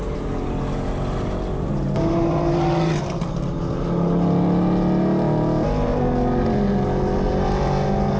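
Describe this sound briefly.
A BMW M3's engine, heard from inside the cabin under hard acceleration.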